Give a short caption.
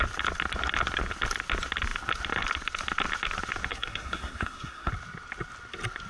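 Paramotor landing on grass: a fast, dense run of knocks and rustles with wind on the microphone as the pilot touches down and runs out.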